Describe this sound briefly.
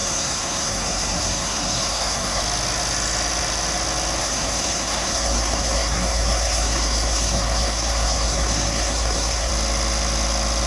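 Mahindra TUV common-rail diesel engine idling with the bonnet open, with a steady ticking clatter that the owner takes for tappet noise.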